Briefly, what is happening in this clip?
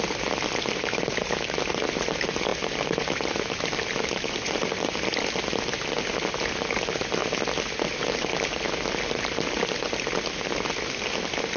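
Steady rain falling on a hard surface: an even hiss made up of many separate drop strikes, a few of them louder than the rest.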